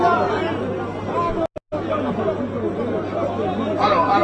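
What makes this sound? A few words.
crowd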